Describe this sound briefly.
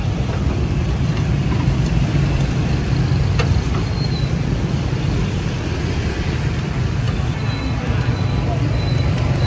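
A steady low rumble of street traffic and machinery.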